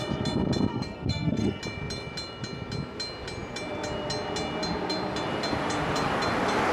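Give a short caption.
Railroad grade-crossing warning bell ringing in fast, regular strokes.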